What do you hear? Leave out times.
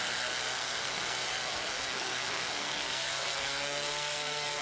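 Portable fire pump's petrol engine running flat out, loud and steady as it drives water through the attack hoses to the jets.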